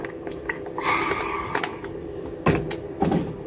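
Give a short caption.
A person drinking warm water from a plastic bottle: a few small swallowing clicks and a short breath out.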